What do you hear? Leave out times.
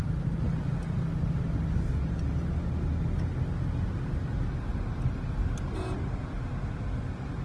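Car engine and road noise heard from inside the cabin while driving, a steady low rumble.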